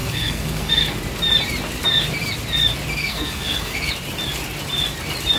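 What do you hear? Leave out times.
Many day-old quail chicks peeping without a break, rapid short high chirps overlapping one another. A few knocks sound over them.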